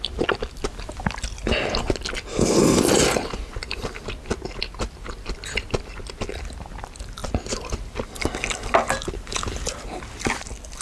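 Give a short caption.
Close-miked eating.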